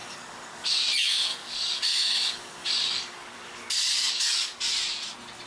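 Birds giving about six short, harsh scolding calls in quick succession: alarm calls of birds mobbing a cat.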